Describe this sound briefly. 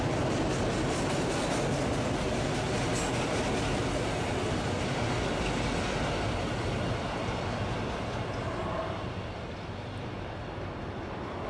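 Freight train of autorack cars rolling past at speed, steel wheels running on the rails in a dense, steady noise.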